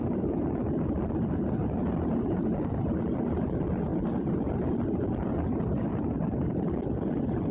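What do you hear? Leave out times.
Jet airliner at takeoff thrust, heard from inside the cabin over the wing: a loud, steady, deep rushing noise of the engines and airflow through the takeoff roll and liftoff.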